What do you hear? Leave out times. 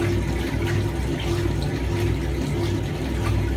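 1976 Hoover 620 top-loading washing machine running with its lid open: water churning and sloshing in the tub over a steady motor hum.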